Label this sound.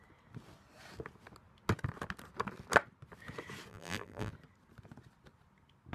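plastic packaging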